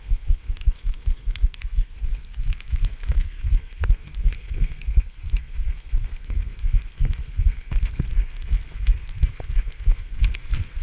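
Rhythmic low thumping, about three or four beats a second, from a running Labrador retriever's strides jolting a harness-mounted action camera on her back, with sharp clicks and rustles from the leaf litter and brush she runs through.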